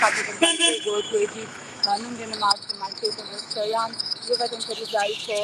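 Talking voices over a high, steady chirring of insects that comes in about one and a half seconds in.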